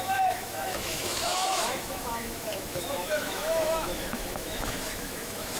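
Players' voices calling out faintly across a soccer field, several short shouts, with two sharp knocks about four and five seconds in.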